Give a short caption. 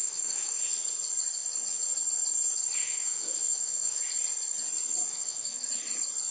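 Steady, high-pitched chorus of insects drone without a break.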